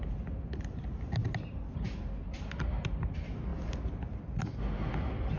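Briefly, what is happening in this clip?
Phillips screwdriver unscrewing the star screws from the plastic back housing of a Honda CRF250L instrument cluster: scattered small clicks and light scraping of the tool and hands on the plastic.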